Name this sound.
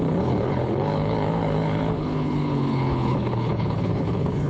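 lawn mower engine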